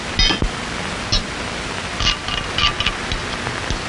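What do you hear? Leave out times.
Knocks and clinks as a casting mold is broken apart to free a freshly cast brass butt plate.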